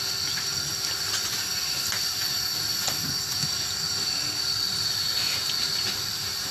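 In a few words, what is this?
kitchen utensils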